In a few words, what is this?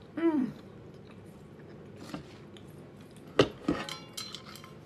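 cutlery and bottle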